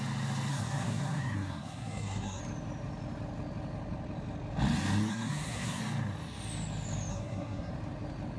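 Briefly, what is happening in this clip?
Straight-piped 2006 Duramax LBZ 6.6-litre V8 turbo-diesel (4-inch straight pipe to a 7-inch tip) idling.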